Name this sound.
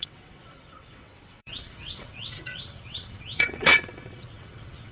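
bird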